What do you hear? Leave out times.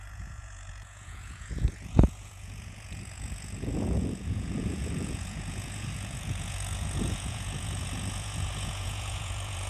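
Tractor engine running steadily while pulling a tiller through a field, heard from a distance, with irregular low rumbles.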